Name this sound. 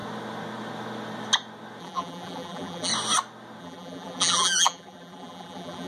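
parrot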